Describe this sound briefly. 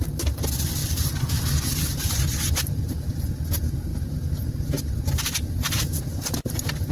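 A hand-held edge tool shaving the edge of a pecan board in quick, rough, repeated strokes.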